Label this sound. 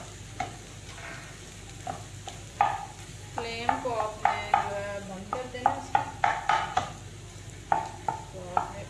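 spatula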